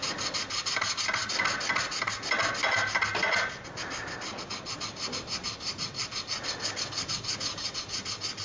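Steel back of a 25 mm Ashley Iles bevel-edge chisel rubbed back and forth on abrasive sheet stuck to a glass plate, wetted with honing fluid. This is flattening the slightly hollow-ground back. The strokes scrape louder for about four seconds, then go on quicker and fainter, and stop shortly before the end.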